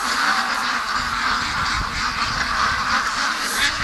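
A large flock of penned domestic ducks quacking continuously, many calls overlapping, with a low rumble underneath from about a second in.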